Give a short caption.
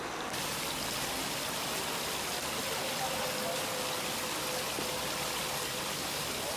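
Three-tiered fountain splashing water steadily into its basin.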